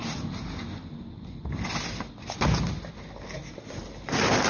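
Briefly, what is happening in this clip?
Footsteps and rustling over a floor littered with papers and debris.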